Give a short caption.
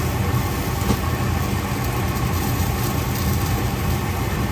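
Steady low mechanical hum.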